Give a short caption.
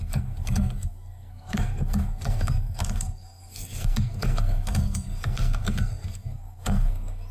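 Typing on a computer keyboard: an uneven run of key clicks with a few short pauses.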